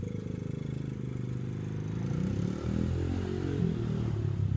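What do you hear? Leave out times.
Dirt bike engine running with repeated throttle blips.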